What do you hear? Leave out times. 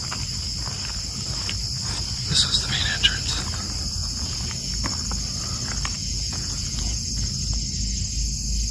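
Steady chorus of crickets or similar insects, with scattered soft clicks and knocks.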